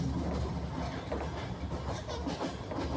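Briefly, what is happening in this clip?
Passenger train running at speed, heard from inside the carriage: a steady rumble of wheels on the rails with irregular clicks and knocks.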